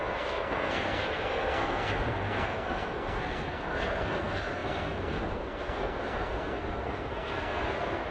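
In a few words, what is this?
jet airliner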